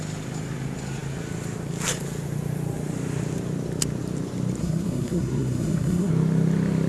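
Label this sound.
vehicle engine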